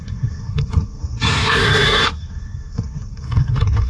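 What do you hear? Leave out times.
Milwaukee cordless driver spinning out the screws of an outdoor outlet cover: three short runs of a steady motor whine.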